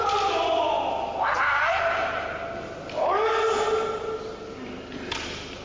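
Kendoists' kiai shouts in a large hall: long, held vocal cries, one at the start, another rising about one and a half seconds in, and a third rising about three seconds in that holds and fades. A short knock comes near the end.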